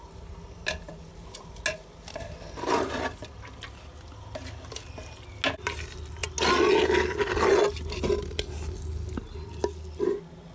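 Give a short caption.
A wooden spoon stirs and sloshes liquid in a clay pot, with scattered light knocks.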